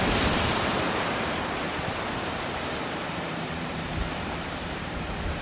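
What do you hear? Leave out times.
Distant roar of an Airbus A340-212's four CFM56 jet engines as the airliner taxis out for takeoff, mixed with wind on the microphone.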